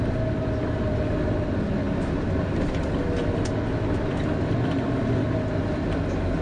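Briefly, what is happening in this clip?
Volvo B9TL double-decker bus heard from inside while driving.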